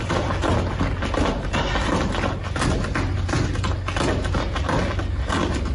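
Bare feet landing on foam martial-arts floor mats during repeated knee lifts, giving soft slaps or taps at about two to three a second.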